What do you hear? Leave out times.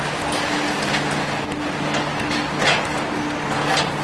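Heavy diesel machinery running steadily.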